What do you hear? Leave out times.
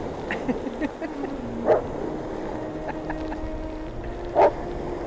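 A white shepherd dog barking at breaking lake waves.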